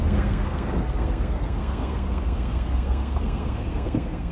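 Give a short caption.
Ford F-250 Super Duty pickup driving through mud and standing water, its engine running under a steady rumble of wind on the microphone, with water sloshing around the tyres.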